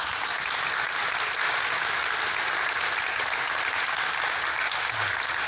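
Audience applauding: many overlapping hand claps that start suddenly and hold steady.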